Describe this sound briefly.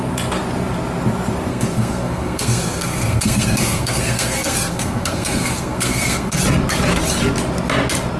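Two steel spatulas chopping, tapping and scraping milk on a stainless steel ice cream roll cold plate as it freezes.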